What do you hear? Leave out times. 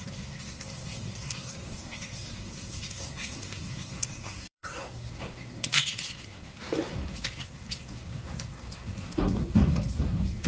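Rhesus macaques feeding: scattered small clicks and rustles over a steady low background.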